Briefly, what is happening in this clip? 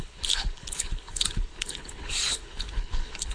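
A person chewing a mouthful of cooked beans, with an irregular run of small clicks.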